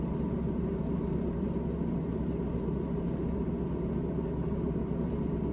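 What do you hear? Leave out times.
Evaporator fan of a GE GTH18XCTZRBB refrigerator running in the freezer behind its grille, a steady hum with a low rumble from a fan motor that is going bad.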